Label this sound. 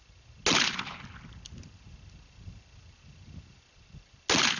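revolver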